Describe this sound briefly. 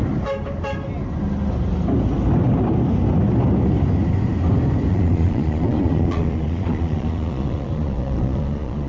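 Heavy flatbed truck loaded with an excavator driving up onto a ferry's loading ramp, its diesel engine working steadily under load and growing louder to a peak mid-way before easing slightly.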